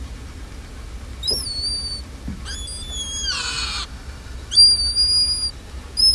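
A bird giving high whistled calls, each with a short slide into a held note, repeated four or five times at intervals of a second or two. A noisier, harsher call comes just before the middle.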